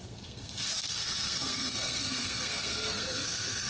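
Small LEGO electric motor starting about a second in and running steadily, its plastic gears whirring as it drives the model floodgate.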